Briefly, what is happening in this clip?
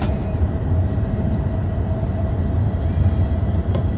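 Cabin noise inside a moving E5 series Shinkansen: a steady low rumble with a thin steady hum above it and a few faint clicks.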